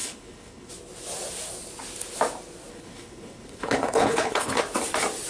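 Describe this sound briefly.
Small hard plastic toy blocks knocking and clattering as a baby handles them: a single click.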